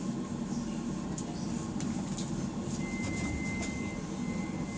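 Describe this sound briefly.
Docklands Light Railway train heard from inside the carriage: a steady running hum and rumble as it slows along the platform and comes to a halt.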